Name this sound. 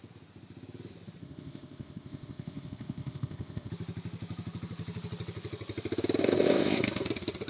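motorcycle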